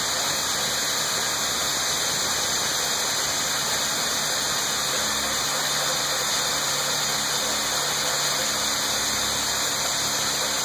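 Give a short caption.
Hand-held rock drills boring bolt holes into a mine roof, a loud steady hiss.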